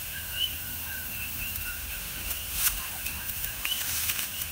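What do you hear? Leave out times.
A dense night chorus of coqui frogs, their short two-note chirps overlapping without pause. There is a few sharp clicks.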